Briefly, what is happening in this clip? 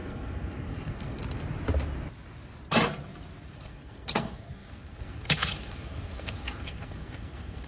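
Several sharp clicks and clinks of cookware being handled.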